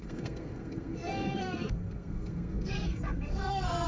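Steady low road and engine rumble inside a moving car on a highway, with a high-pitched voice sounding out over it three times, each a drawn-out glide of about half a second.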